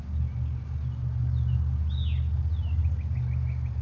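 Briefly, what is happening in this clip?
A steady low motor-like rumble.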